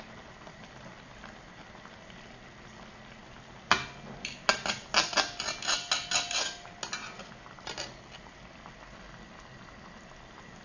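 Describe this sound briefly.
Chicken adobo simmering in a nonstick wok, with a faint steady bubbling hiss.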